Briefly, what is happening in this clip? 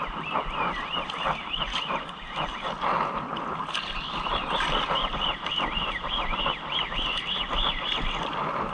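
Fishing reel being cranked to bring in a hooked fish.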